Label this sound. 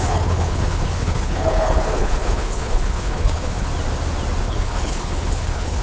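train horn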